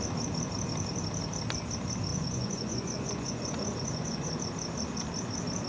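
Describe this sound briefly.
Crickets chirping in a steady, rapidly pulsing high trill.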